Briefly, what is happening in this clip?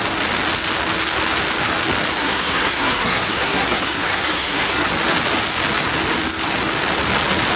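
Steady wind rush over the microphone of a motorcycle riding at speed, with a steady hum underneath.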